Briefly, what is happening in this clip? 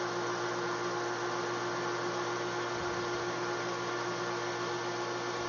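A machine's steady hum with a strong fixed tone.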